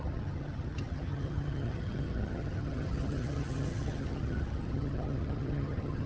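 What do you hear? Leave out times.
Street traffic.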